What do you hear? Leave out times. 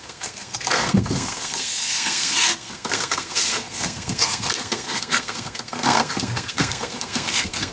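A white panel being handled and slid into place over a battery compartment, rubbing and scraping against the fibreglass with a string of knocks and clicks.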